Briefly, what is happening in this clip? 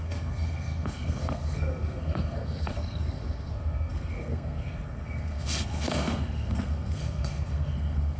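Tennis racket striking the ball on a serve.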